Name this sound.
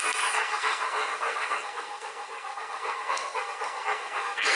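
dog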